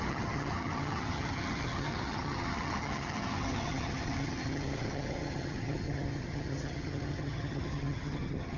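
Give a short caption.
Transport for Wales Class 175 diesel multiple unit running past close by: a steady deep diesel engine hum and wheel-on-rail noise.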